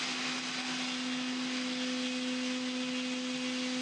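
Genmitsu 4040 Reno CNC router's spindle running steadily as its bit mills a mortise into a pine board, a steady hum over an even rushing noise. A second, higher steady tone joins about a second in.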